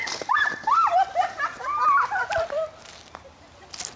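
Several women shrieking and yelping in fright: a run of short, high, rising-and-falling cries that die away about three seconds in.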